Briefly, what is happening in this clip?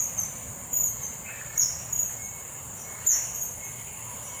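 Blue-eared kingfisher calling.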